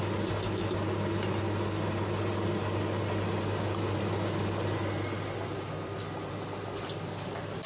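Wooden spoon stirring thick risotto in a stainless steel pot, with light clinks and scrapes against the pot, over a steady low hum. A single sharp knock comes near the end.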